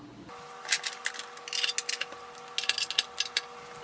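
Light clicks and rattles of speaker wires being handled and connected to the terminals of a small stereo amplifier, over a faint steady tone.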